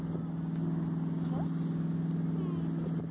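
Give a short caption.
A boat engine running with a steady low hum, under faint indistinct voices of people talking.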